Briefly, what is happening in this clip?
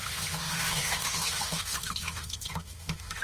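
Uni foam air filter being dunked and swished in a bucket of gasoline, the liquid sloshing and splashing in several bouts with short pauses between them.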